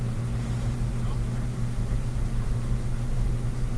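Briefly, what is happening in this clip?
A steady low rumble that holds even throughout, with faint voices under it.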